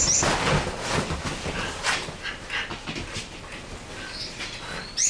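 Dogs playing and tussling over a plush toy on a leather sofa: scuffling and rustling, with two short high squeals right at the start and another rising squeal near the end.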